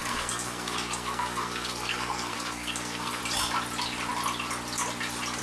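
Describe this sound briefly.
Water dripping and trickling, many small irregular drops over a steady low hum.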